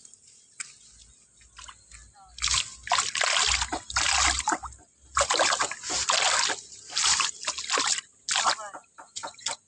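A hooked pacu (bawal) splashing in shallow, weedy water as it is played and pulled in: a run of about eight loud splashes, each about half a second long, starting about two and a half seconds in and ending shortly before the fish is lifted clear.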